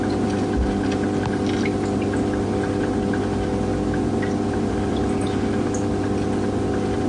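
Aquarium filter running: a faint steady hum with a few small drips and ticks of water.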